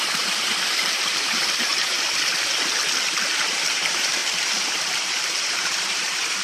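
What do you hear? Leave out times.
Running water rushing steadily, like a stream or small cascade.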